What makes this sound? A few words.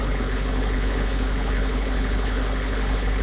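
diesel engine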